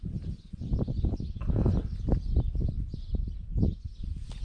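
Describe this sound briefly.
Wind rumbling on an outdoor camera microphone in uneven gusts, with irregular knocks from the camera being handled and from footsteps on a dirt road.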